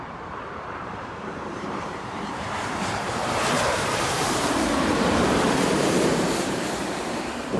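Boeing 787-9 airliner's twin jet engines on final approach passing low overhead: the roar builds, peaks about four to six seconds in with a falling sweep in pitch as it goes by, then eases off. Wind buffets the microphone near the end.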